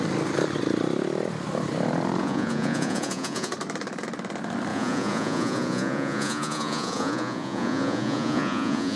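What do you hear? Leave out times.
A pack of motocross motorcycles running together and being revved, engines rising and falling in pitch.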